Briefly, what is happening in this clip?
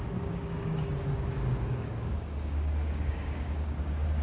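Car and road traffic noise.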